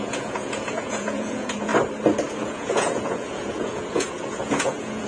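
Scattered light knocks and clicks, about half a dozen spread irregularly, over a faint steady hum.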